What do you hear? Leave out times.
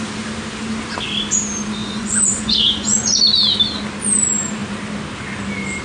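Birds chirping: short, high, quick calls in two flurries.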